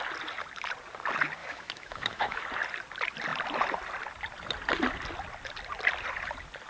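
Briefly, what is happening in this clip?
Kayak paddle strokes in calm water.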